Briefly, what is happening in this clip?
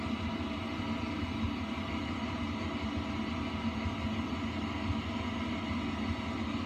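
Passenger train running, heard from on board: a steady rumble.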